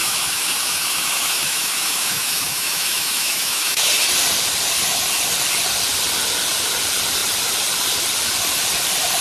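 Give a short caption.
Power drill driving long wood screws into pine blocks in about six short bursts, some with a steady motor whine.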